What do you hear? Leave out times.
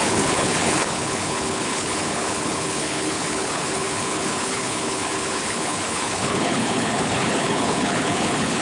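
Food processing plant machinery running.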